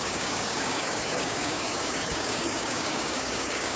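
Floodwater rushing down a street in a torrent under heavy rain: a steady, even rush of water.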